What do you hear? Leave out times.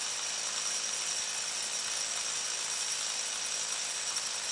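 TOTAL TH115326 1500 W SDS-plus rotary hammer hammer-drilling a 24 mm bit into a stone block, running steadily under load.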